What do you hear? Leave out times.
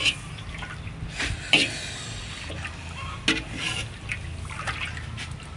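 Water sloshing and bubbling in a large metal wok while a knife blade stirs it, knocking sharply against the pan several times.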